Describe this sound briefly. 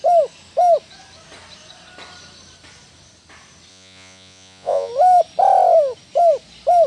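Spotted dove cooing.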